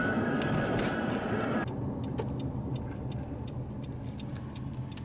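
Car road noise for about two seconds, then, after a sudden drop, a car's turn-signal indicator clicking steadily at about three clicks a second over a low engine hum inside the cabin.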